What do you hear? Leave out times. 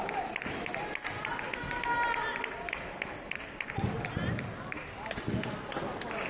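Table tennis rallies: the plastic ball clicking quickly and evenly off the table and rubber paddles in several runs of rapid ticks.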